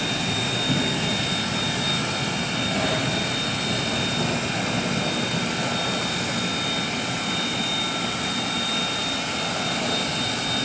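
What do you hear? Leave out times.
Steady hiss of steam from an idling 0-6-0 tank steam locomotive.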